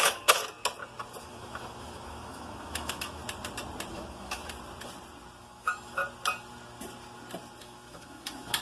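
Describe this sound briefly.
Scattered clicks and small knocks from handling a stopped scroll saw and workpiece: the blade is threaded through a drilled entry hole and clamped in the saw's upper blade holder.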